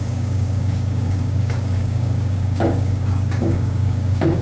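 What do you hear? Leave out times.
A teppanyaki chef's salt and pepper shakers clacking and tapping in a show routine.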